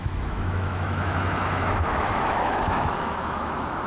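Street traffic: a passing car's noise swells in the middle and fades toward the end, over a steady low rumble. A few short low thumps come from the handheld camera being jostled while walking.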